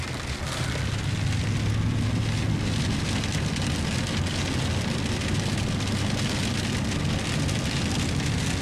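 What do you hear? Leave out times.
Steady low rumble of a car driving on a wet road, heard from inside the cabin, with rain hitting the car's glass and body.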